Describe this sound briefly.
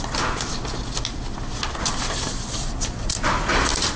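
Hands laying newspaper strips dipped in watered-down white glue onto a paper mache mask and smoothing them flat: faint, irregular wet-paper rustling with small clicks and scratchy swishes.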